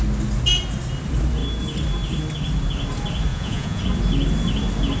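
Outdoor street ambience: a low rumble of traffic, with a short high chirp under a second in, then from about a second and a half in a high, even chirping repeated about three times a second.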